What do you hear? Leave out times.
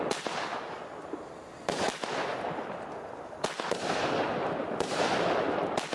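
A 16-shot fireworks battery firing.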